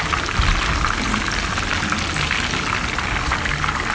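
Masala-coated chicken leg pieces frying in hot coconut oil in a pan: a steady sizzle full of fine crackles.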